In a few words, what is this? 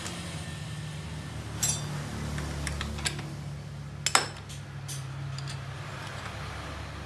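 cordless drill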